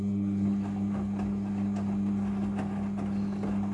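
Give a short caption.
Midea front-loading washing machine turning its drum during the rinse cycle: a steady motor hum under the noise of wet laundry tumbling.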